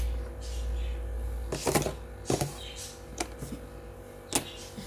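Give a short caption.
Small plastic camera-mount parts and a thumb screw being handled on a table: scattered irregular clicks and taps.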